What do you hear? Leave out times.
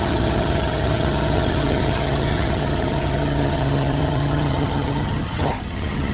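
Turbocharged 6.7-litre Cummins inline-six diesel idling steadily, newly swapped in and running with no exhaust fitted yet.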